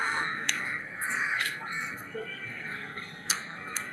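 A few light, separate metal clicks and taps as a steel piston pin is slid through a motorcycle piston and connecting rod by hand, over a faint steady high-pitched background.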